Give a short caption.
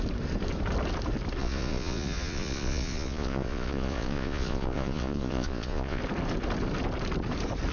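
Steady wind rush buffeting the microphone of a mountain bike's camera as the bike rolls down a dirt singletrack, mixed with the rumble of the tyres on the dirt.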